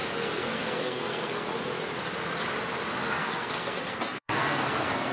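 Steady road traffic noise. It drops out for an instant a little after halfway through.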